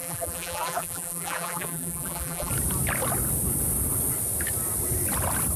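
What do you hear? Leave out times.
A person wading through shallow lagoon water.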